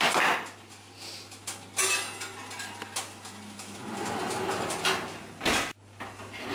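Oven's wire rack pulled out with a loud metal clatter, a glass baking dish set down on it, then the rack slid back and the oven door shut with a sharp knock about five and a half seconds in, over a steady low hum.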